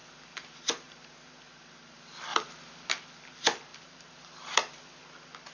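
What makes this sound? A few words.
playing cards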